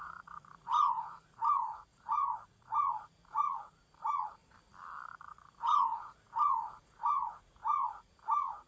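Zebra dove calling: twice, a soft rolling trill of about a second followed by a run of six falling coos, evenly spaced.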